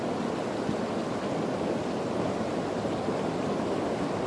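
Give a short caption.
River water rushing steadily, an even wash of noise with no breaks.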